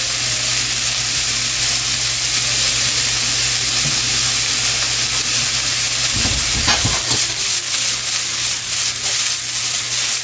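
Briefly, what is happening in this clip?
Bean sprouts sizzling steadily in a hot wok as they are stir-fried.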